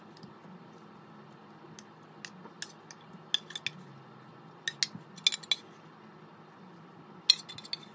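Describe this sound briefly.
Kitchen food-prep sounds: irregular clicks and taps of a knife cutting soft cubed meat on a plastic cutting board, with packaging being handled and utensils knocking against a ceramic bowl.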